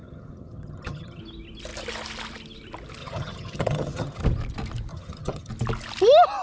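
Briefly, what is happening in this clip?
Water splashing and knocks against a plastic kayak hull as a hooked largemouth bass is fought alongside and grabbed over the side.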